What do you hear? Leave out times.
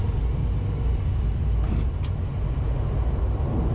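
The ATR 72-600's PW127M turboprop engines and propellers, heard from the cockpit during the landing rollout: a steady drone mixed with runway rumble.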